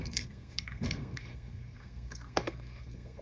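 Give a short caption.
A cat eating from a small ceramic bowl: faint, irregular chewing and crunching of dry kibble.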